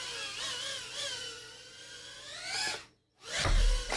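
HappyModel Mobula6 2024 tiny whoop's brushless motors and props whining, the pitch wavering with throttle, dipping and then rising before cutting off about three seconds in. A sharp knock follows near the end.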